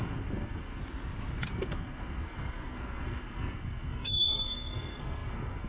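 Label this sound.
bicycle bell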